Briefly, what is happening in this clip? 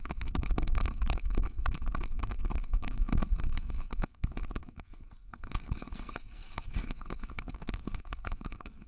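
Rumbling, crackling handling noise from a Xiaomi Yi action camera strapped to a French bulldog's harness, the camera and harness rubbing and knocking as the dog moves.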